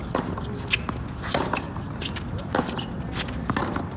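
Tennis balls struck by rackets and bouncing on a hard court during a crosscourt forehand rally: about five sharp pops. Two of them, about a second and a half and nearly four seconds in, are much louder than the rest.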